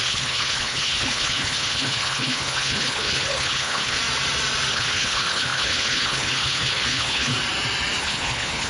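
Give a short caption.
Steady hiss of steam from an 1899 William Foster & Co. steam traction engine as it manoeuvres, the hiss slowly sweeping in tone.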